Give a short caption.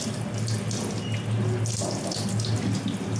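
Tap water running and splashing into a sink as a wet kitten is rinsed by hand, with scattered drips and small splashes over a steady low hum.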